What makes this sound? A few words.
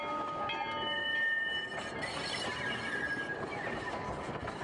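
steam train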